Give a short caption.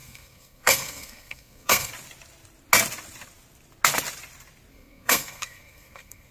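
Machete chopping into a tree branch.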